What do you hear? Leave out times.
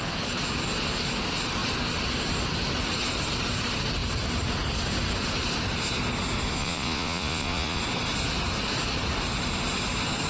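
Jet aircraft engines running on an airfield: a steady roar with a thin high whine over it and gusty wind rumble underneath.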